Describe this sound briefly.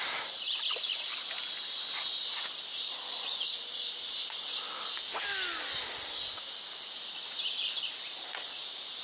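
Steady high-pitched chorus of insects with a pulsing buzz. A few sharp clicks cut through it.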